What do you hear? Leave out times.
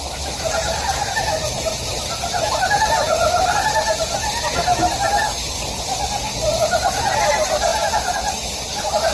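A chorus of frogs calling in the water: many short, rapidly pulsed croaks overlapping without pause. This is a spring breeding chorus. A steady hiss runs underneath.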